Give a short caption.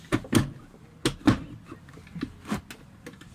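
Hollow plastic knocks and clacks as the red plastic top cover of an Eta Neptun trio vacuum cleaner is handled and seated on its body.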